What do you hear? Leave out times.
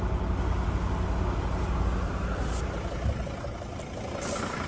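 Dodge T1N Sprinter's diesel engine idling steadily, heard inside the cab with the dashboard blower fan just switched on for the air conditioning.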